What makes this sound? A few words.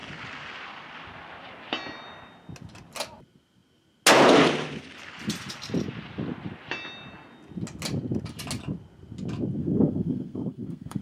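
rifle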